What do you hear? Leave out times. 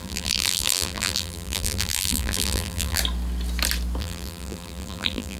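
A Hi-Chew candy's individual wrapper crinkling and tearing as it is unwrapped by hand.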